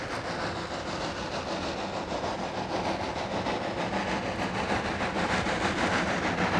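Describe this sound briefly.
Narrow-gauge steam locomotive 11sm working steam as it approaches, its exhaust and running gear growing steadily louder.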